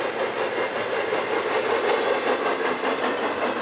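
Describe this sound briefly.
Union Pacific double-stack intermodal freight train's well cars rolling past: a steady rumble of steel wheels on rail.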